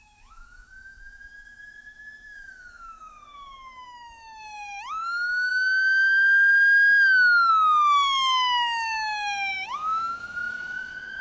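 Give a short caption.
Fire-rescue SUV's siren sounding a slow wail: each cycle jumps up in pitch, holds briefly.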